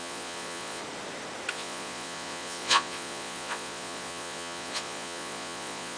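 Dual 1257 automatic belt-drive turntable's auto-start mechanism clicking as the tonearm lifts and swings out over the record: four sharp clicks, the loudest a double click about two and a half seconds in, over a steady hiss.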